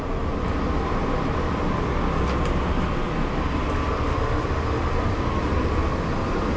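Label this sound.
vehicle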